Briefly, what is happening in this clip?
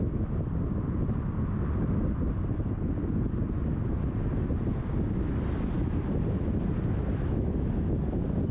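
Steady wind rumble on the microphone over the road noise of a moving vehicle.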